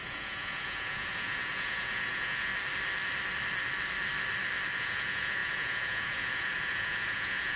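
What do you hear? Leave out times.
Small LEGO Technic electric motor running steadily through plastic gears and a half-cylinder cam mechanism: a steady whine with a gear hum.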